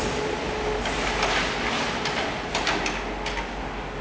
Sanmin District - Environmental Noise
Beside the railway, Sony ECM-MS907, Sony Hi-MD MZ-RH1
高雄市 (Kaohsiung City), 中華民國, March 2012